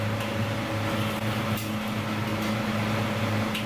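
Steady loud hum and rush of a restaurant kitchen's wok range and its ventilation running, with a couple of light clicks on metal.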